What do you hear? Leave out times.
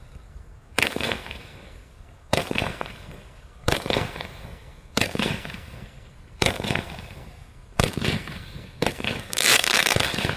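A Brothers Pyrotechnics Angel Dust battery of mines firing.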